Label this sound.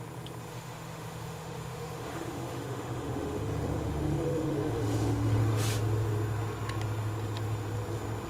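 rumble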